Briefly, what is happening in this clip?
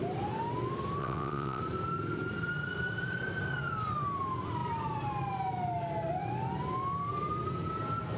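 Harley-Davidson V-twin motorcycle engines running steadily in a slow parade, heard from one of the bikes.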